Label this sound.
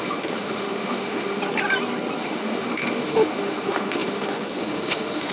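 wrench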